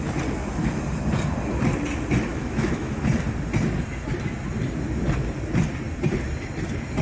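London Underground Bakerloo line 1972 Stock tube train running past on the rails: a steady low rumble with irregular clicks and knocks from the wheels going over the track.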